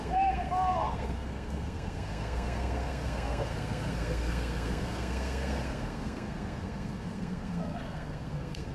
Kinshi, Sumida-ku, Tōkyō-to, Japonia - baseball practice
baseball practice (roland r-07)